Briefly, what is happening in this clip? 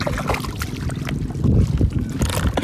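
Muddy water trickling and splashing as a scoop net of freshly caught fish and shrimp is emptied into a bucket.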